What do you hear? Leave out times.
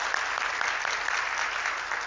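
Audience applause. It swells.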